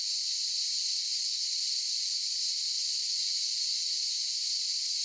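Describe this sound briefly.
Cicadas singing in a steady, unbroken high-pitched buzz.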